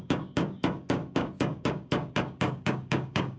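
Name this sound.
body hammer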